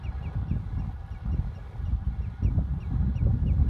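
A bird calling in a rapid series of short, high, falling notes, about four a second, stopping near the end. Underneath is a steady low rumble of wind on the microphone from riding a bicycle.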